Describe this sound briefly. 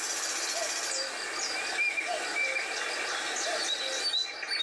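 Chorus of several songbirds singing and chirping together, many short high calls overlapping.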